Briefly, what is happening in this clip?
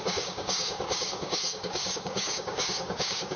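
Steam locomotive working hard as it passes.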